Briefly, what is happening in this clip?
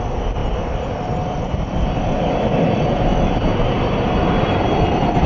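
Boeing 777 twin-engine jetliner on approach to land, its turbofan engines growing steadily louder as it nears.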